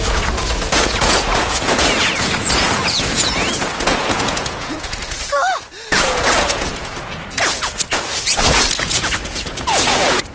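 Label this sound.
gunfire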